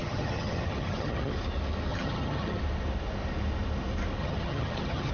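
Excavator's diesel engine running steadily, heard from inside the cab as an even low rumble, with a few faint clicks over it.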